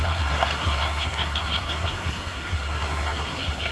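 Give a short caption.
Water splashing and sloshing as a person wades through shallow muddy water and plunges a bamboo basket fish trap.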